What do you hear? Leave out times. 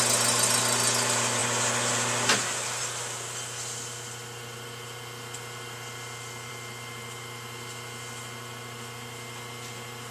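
Metal lathe running and facing the gasket surface of a 50cc two-stroke cylinder head flat, a steady machine drone with a high hiss.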